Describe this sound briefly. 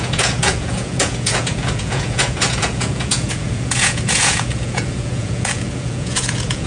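Irregular light metallic clicks and taps of bolts and steel frame pieces being handled and fitted by hand, coming in scattered clusters.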